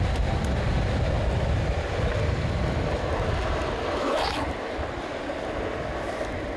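Wind rushing over the microphone and the rumble of longboard wheels rolling fast on asphalt, fading gradually. A brief squeal sweeps up and back down about four seconds in.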